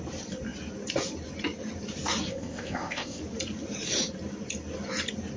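Eating sounds: scattered, irregular small clicks and wet smacks of people chewing and eating by hand from steel plates.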